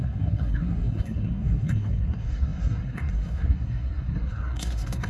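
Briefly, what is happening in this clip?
Steady low hum of a car idling, heard from inside the cabin, with faint chewing.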